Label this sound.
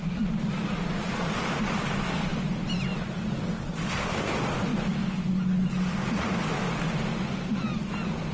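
ocean waves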